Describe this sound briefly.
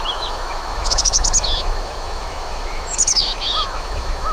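Small songbirds chirping and singing.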